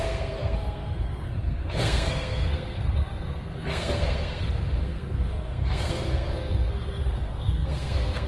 Shuidui St., Tamsui Dist. - Temple fair
temple fair, Fireworks and firecrackers